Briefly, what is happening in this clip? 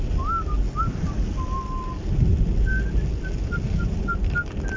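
A person whistling a tune of short notes, a few of them sliding up or down in pitch, over the steady low rumble of the car and road noise inside the cabin.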